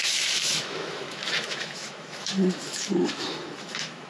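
Paper pattern rustling as it is handled, fading out about a second in, followed by a few faint clicks and taps.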